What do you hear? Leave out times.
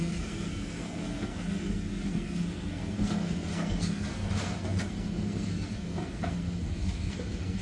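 Freight train of loaded tank cars rolling past: steel wheels clicking now and then over rail joints, over a steady low hum of the moving cars.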